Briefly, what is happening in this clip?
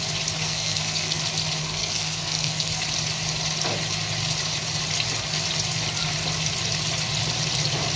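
Prawns, potatoes, chillies and spring onions sizzling steadily in a wok of turmeric sauce, stirred now and then with a wooden spatula.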